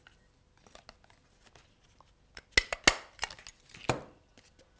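Stiff paper crinkling and rustling as it is handled, then a small stapler snapping shut with sharp clacks about three seconds in, followed by more paper crinkling.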